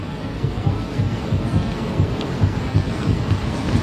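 Steady rain falling on an umbrella held over the microphone, an even noise with a low rumble underneath.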